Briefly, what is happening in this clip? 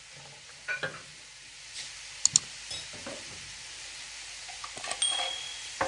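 Wooden spatula scraping and knocking against a metal pan while stirring shredded chicken and vegetables frying in butter, over a faint sizzle.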